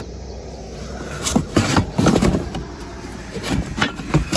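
Old steel chainsaw guide bars knocking and scraping against each other and the box as they are handled. There is a cluster of clatters about one and a half seconds in and another near the end, over a steady low hum.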